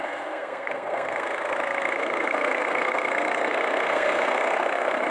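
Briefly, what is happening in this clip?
Royal Enfield Classic 350's single-cylinder engine running on the road, its exhaust heard from a car following close behind, mixed with steady road and traffic noise.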